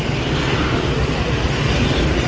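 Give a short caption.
Steady street traffic noise: a continuous mix of passing vehicle engines and tyres.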